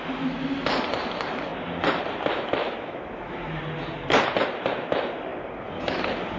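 Pyrotechnic bangs from a stunt show: about a dozen sharp reports in loose clusters, the loudest about four seconds in.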